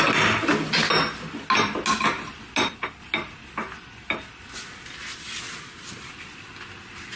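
A drill-driven cutting disc grinding through a metal tube, cutting out in about the first second, then a run of sharp metallic clinks that grow fainter and die away after about four seconds.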